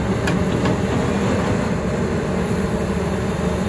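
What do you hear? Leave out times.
Sany SY335C excavator's diesel engine running steadily while the hydraulics work the boom and bucket, with the engine note swelling slightly under load now and then. A few light clanks are heard.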